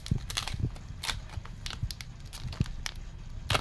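Stiff plastic wrapper of a trading card booster pack crinkling and crackling in irregular sharp bursts as it is handled and torn open, loudest near the end.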